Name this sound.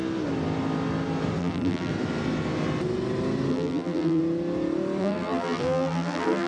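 car engine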